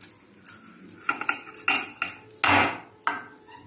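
Stainless steel bowls knocking and clinking against each other as grated coconut is tipped out, with light taps and a loud clang about two and a half seconds in, then another near the end.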